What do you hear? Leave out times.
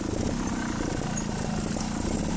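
Trials motorcycle engine running at low revs with repeated throttle blips, its pitch rising and falling several times.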